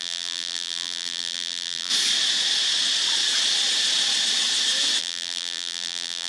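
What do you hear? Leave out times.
Steady, shrill drone of an insect chorus.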